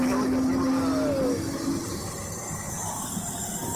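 Helicopter turbine engine running on the helipad: a steady low hum over a rumble. About halfway through the hum stops, and near the end a fainter, higher whine slowly rises.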